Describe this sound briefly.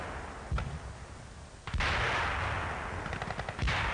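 Battle gunfire.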